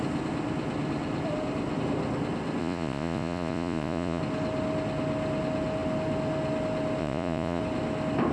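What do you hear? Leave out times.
Scania P420LB sludge vacuum truck running at a standstill, its engine and hydraulics working as the rear tank door is raised.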